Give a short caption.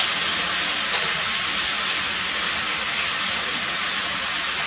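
Thin slices of beef shoulder loin sizzling steadily in rendered beef suet in a cast-iron sukiyaki pot.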